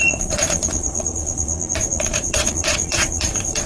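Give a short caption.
Scattered sharp clicks and knocks of a soldering station's plastic case and wire connectors being handled and put back together, over a steady, high-pitched pulsing trill.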